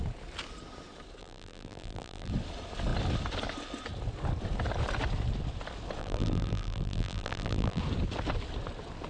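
Cyclocross bike ridden off-road: wind buffeting the microphone and tyres rolling over dry leaves and pine needles, with frequent sharp rattles and clicks from the bike over bumps.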